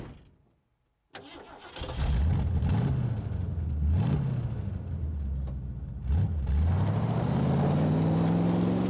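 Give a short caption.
A car door shuts.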